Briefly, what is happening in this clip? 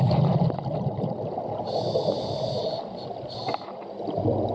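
Scuba diver breathing through a regulator underwater.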